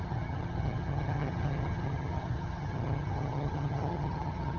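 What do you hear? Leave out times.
Hankyu 1300 series electric train running at speed, heard from inside the car: a steady rumble of wheels on rail under a steady whine from the Toyo IGBT inverter-driven motors.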